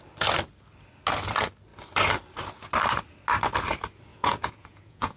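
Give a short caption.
Plastic biscuit wrappers crinkling and biscuits being handled onto a plate, in a dozen or so short, irregular rustles.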